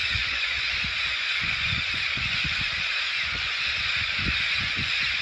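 Massed calling of a huge flock of red-spectacled parrots flying overhead, thousands of voices blending into a steady, even hiss, with an irregular low rumble underneath.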